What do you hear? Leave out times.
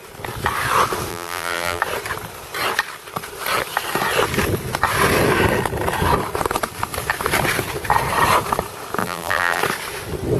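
Nordic touring skate blades gliding and pushing over clear lake ice.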